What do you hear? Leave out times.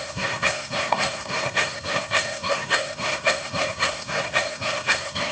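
A 2-inch scale Fowler A7 traction engine model running steadily, its cylinder exhaust beating in an even, unbroken rhythm. The engine runs without rattling now that its piston rod gland has been repacked, its small end bearing adjusted and its crosshead slipper shimmed.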